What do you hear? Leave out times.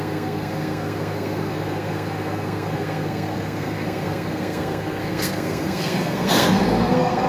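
City bus engine idling while the bus stands still, a steady low hum heard from inside the cabin.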